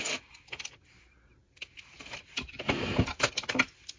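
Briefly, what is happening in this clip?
Small plastic makeup items clicking and rattling as they are handled, with a mascara tube being twisted open and its wand pulled out. The handling comes in three bursts of clicks and rustling.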